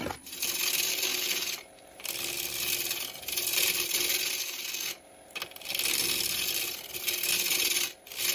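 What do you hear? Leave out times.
Wood lathe spinning a segmented, multi-coloured wood bowl blank while a gouge cuts into it: a rough, steady scraping and rubbing of the tool on the wood.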